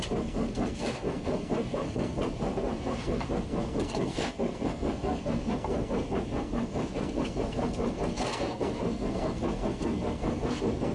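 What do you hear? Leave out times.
BR Standard Class 9F 2-10-0 steam locomotive running under steam, heard close from the side of its boiler: a fast, even rhythm of exhaust beats with steady hiss, and sharp clicks now and then.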